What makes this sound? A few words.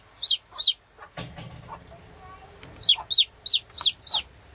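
chick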